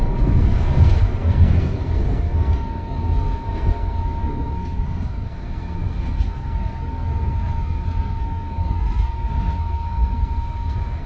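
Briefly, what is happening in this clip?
PESA 2014N Krakowiak tram running, heard from inside: a heavy rumble of wheels on the rails under a steady high whine from the traction drive.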